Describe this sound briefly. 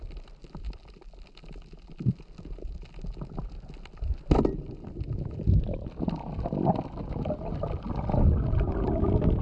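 Muffled underwater sound picked up by a diving camera: water gurgling and rushing past the housing.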